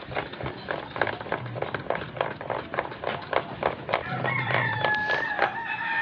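Metal utensil clicking against a bowl at about four to five strokes a second while a sardine-and-egg batter is stirred. About four and a half seconds in, a rooster crows once, in one long call.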